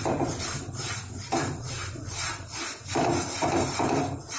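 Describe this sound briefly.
Foxtail millet grains being dry-roasted in a non-stick kadai and stirred with a spatula: the grains rustle and scrape against the pan in quick repeated strokes.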